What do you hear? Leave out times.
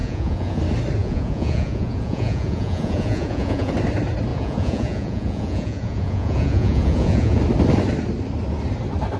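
Double-stack intermodal container train rolling past: a steady low rumble of the well cars with repeated clicks of wheels passing over rail joints.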